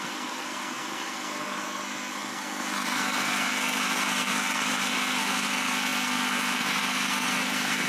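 An engine running steadily with an even hum, a louder hiss joining about two and a half seconds in; the sound cuts off abruptly near the end.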